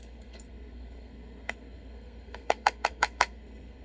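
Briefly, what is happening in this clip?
A few faint ticks.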